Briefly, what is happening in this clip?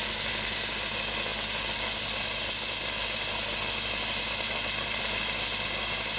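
Dry-ice (CO2) blasting gun spraying a steady hiss of compressed air and dry ice against a metal cylinder, cleaning its surface. A faint low hum runs underneath.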